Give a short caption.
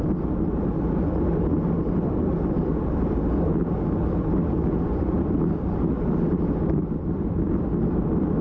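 Steady low rush of wind buffeting the microphone of a handlebar-mounted camera on a road bike riding at speed.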